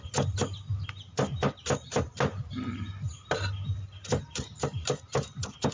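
Cleaver chopping shallots on a wooden chopping block: quick, even strokes at about four a second, with a short break about two and a half seconds in before the chopping resumes.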